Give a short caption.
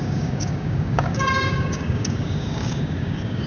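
Small birds chirping now and then over a steady low background hum, with a few faint clicks.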